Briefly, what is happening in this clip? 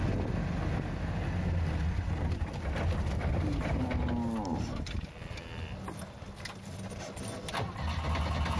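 A vehicle's engine runs at low speed, with a steady low rumble.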